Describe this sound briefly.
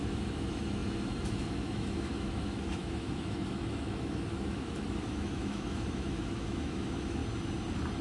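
Steady cabin rumble of a Boeing 737-800 on approach, its CFM56-7B turbofans and the rushing air heard from inside the cabin.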